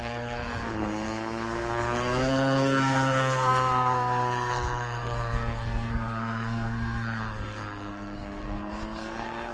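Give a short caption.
T-28 Trojan's propeller engine droning steadily in flight, its pitch sliding down and back up several times as the plane passes and manoeuvres overhead.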